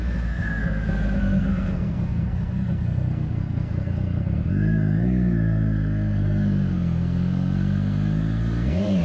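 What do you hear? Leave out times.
Triumph Daytona 675's inline three-cylinder engine through an Arrow exhaust, ridden at low speed. The revs climb and drop back repeatedly.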